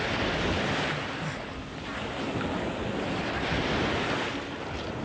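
Small shore-break waves washing up the sand at the water's edge, swelling twice, about a second in and again near four seconds in, with wind buffeting the microphone.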